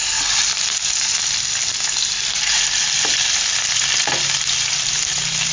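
Marinated fish sizzling and spattering in hot coconut oil in a non-stick frying pan, a steady hiss with scattered crackles as more fish are laid in.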